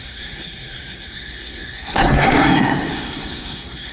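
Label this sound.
firecracker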